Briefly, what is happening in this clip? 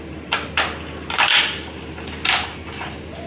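Hard plastic pieces of a dog puzzle feeder clicking and clattering in irregular bursts as a dog noses at the covers and compartments to get at the treats. Some knocks come in quick clusters.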